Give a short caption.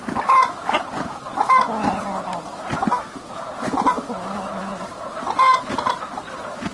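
Chickens clucking and cackling in a continual string of short calls: a hen excited as if she had just laid an egg.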